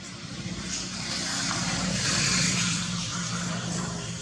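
A motor vehicle's engine running with a steady hum, growing louder to a peak about two and a half seconds in, then easing slightly.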